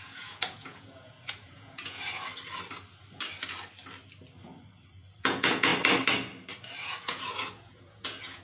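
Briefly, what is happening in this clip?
Flat metal spatula scraping and stirring chicken and onions in a metal kadhai: an irregular run of scrapes.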